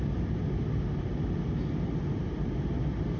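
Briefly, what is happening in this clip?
Steady cabin noise of a jet airliner in cruise flight, heard from inside the cabin: engine and airflow as a constant low rumble with a faint steady hum.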